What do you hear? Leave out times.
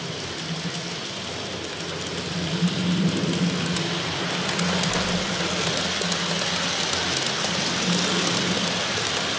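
Model train of container wagons rolling close by on sectional track laid on a floor: a steady rolling rumble with a low hum and fine rapid clicking of wheels over the track.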